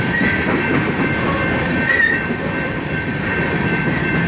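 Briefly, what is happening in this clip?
BNSF coal train's hopper cars rolling past at close range: a steady rumble and clatter of steel wheels on the rails.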